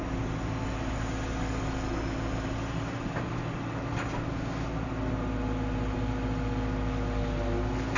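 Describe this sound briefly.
Hitachi long-arm excavator's diesel engine and hydraulics running steadily under working load, heard from the cab, the pitch dipping and rising slightly at times as the boom and bucket move. Scattered short knocks and scrapes from the bucket working soil come through over it.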